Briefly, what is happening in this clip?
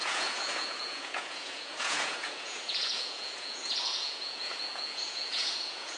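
Tropical forest ambience.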